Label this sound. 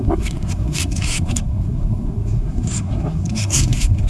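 chicken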